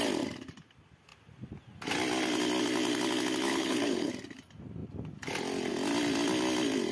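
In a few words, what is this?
chainsaw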